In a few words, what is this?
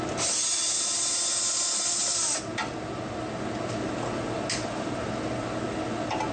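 cordless drill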